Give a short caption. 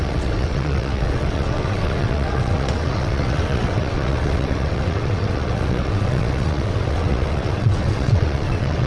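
Steady low rumble of background noise with faint, indistinct voices in it, broken by a few brief knocks.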